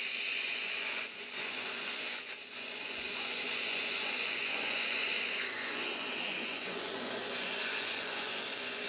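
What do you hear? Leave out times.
Dental air-water syringe spraying with a steady hiss as it rinses a dog's teeth after polishing.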